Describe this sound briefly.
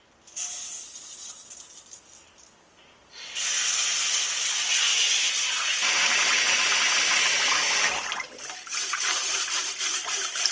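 Kitchen tap running into a bowl as rice is washed by hand in a stainless-steel mesh sieve, the grains swished and rubbed in the water.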